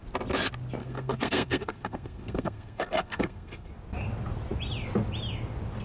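Irregular clicks, knocks and clatter of plastic and metal parts being handled as a car's engine-bay ECU box cover and its bracket are unclipped and lifted out, stopping about three and a half seconds in. A steady low hiss follows, with a bird chirping twice about four and a half seconds in.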